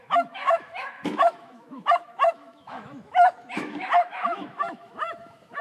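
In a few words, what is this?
dog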